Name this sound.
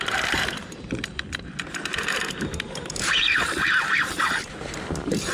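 fishing reel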